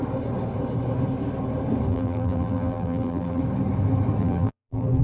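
Mobile crane's diesel engine running steadily while it holds a jaw crusher on its chains. The sound cuts out for a moment near the end, then the drone picks up again.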